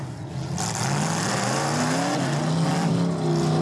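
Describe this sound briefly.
Several demolition derby cars' engines revving together, their pitch rising and falling again and again as the cars accelerate and reverse.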